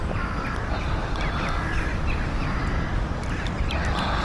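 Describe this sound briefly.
Ducks quacking faintly in the background, a few short calls at a time, over a steady low rumble.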